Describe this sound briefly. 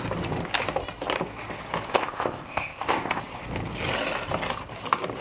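Brown paper rustling and crinkling in a hand.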